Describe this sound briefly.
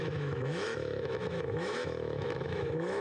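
BMW M2's turbocharged straight-six revved repeatedly while standing still.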